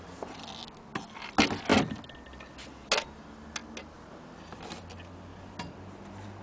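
Scattered clicks and knocks of metal parts on an antique Singer 28K hand-crank sewing machine as it is handled, not run. Two louder knocks come close together between one and one and a half seconds in, and a sharp click follows about a second later, then a few faint ticks.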